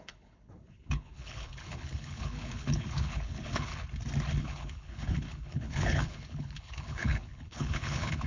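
Hands mixing knotted taro leaves and spice powder in a clay pot: rustling and soft irregular knocks of the leaves and fingers against the pot. It starts about a second in, after a couple of small clicks.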